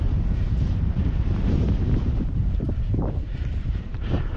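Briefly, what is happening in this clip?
Wind buffeting the microphone of a skier moving downhill at speed, a steady low rumble, with the skis hissing through fresh snow in short swishes on each turn.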